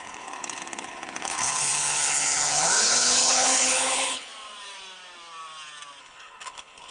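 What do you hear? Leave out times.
Zenoah G320 two-stroke engine with a V2 Dominator exhaust, in an HPI Baja SS 1/5-scale RC buggy, revving up and down in repeated high-pitched passes as the car accelerates and slows.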